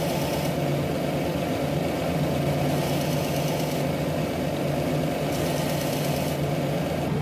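Small benchtop belt sander running, with a black knife-handle block pressed against the abrasive belt. The steady grinding hiss grows louder and softer several times as pressure on the belt changes.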